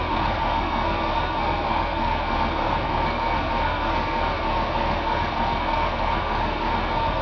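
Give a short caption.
2008 Cummins ISM inline-six diesel engine running on a test stand at a steady speed, with a fast, even low throb and a steady high whine over it.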